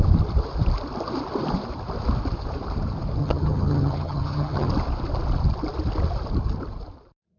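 Wind buffeting the microphone over water rushing along the hull of a Kells 23 sailboat under sail, heaviest at the start; it cuts off suddenly near the end.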